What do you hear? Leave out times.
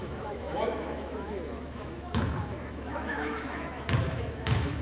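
A basketball bouncing on a hardwood gym floor a few times, ending in three quick bounces before a free throw, over steady crowd chatter.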